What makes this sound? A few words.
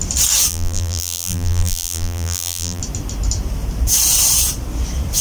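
spray can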